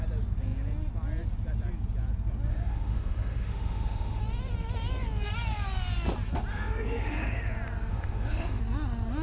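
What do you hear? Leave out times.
Traxxas E-Revo electric RC monster truck's motors whining as it is driven, the pitch rising and falling again and again as the throttle is worked, over a steady low rumble.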